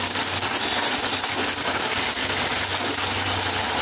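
A pumpkin and potato curry sizzling and bubbling in a pan as a wooden spatula stirs it, with a couple of faint scrapes.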